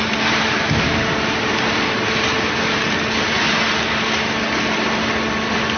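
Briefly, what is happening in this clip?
Automatic horizontal hydraulic cardboard baler running: a steady hydraulic pump hum with whining tones under broad machine noise.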